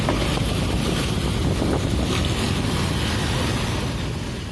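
Wind buffeting the microphone of a camera carried on a moving motorcycle, over the steady rumble of the ride and the surrounding traffic; it fades out near the end.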